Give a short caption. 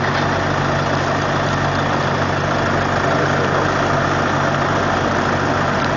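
Minivan engine idling steadily.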